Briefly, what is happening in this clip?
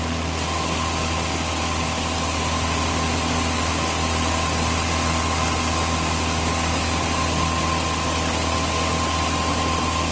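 Boat's outboard motor running at a steady pitch.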